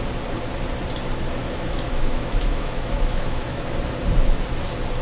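A few faint, scattered computer mouse clicks over near-silent room tone.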